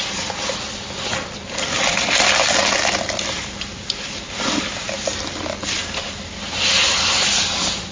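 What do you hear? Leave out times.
Hands squeezing a wet cleaning-powder paste soaked with Pinol and Pinalen pine cleaners.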